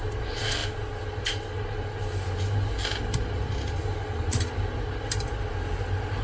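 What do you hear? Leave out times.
A plastic spudger prying flex-cable connectors off a Samsung Galaxy S24 Ultra's motherboard: a series of small, irregular clicks as the connectors pop loose and the tool touches the board.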